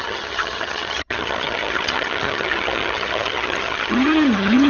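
A woman's hummed 'mmm' while eating, two rising-and-falling hums about four seconds in, over a steady rushing background noise. The background drops out for an instant about a second in.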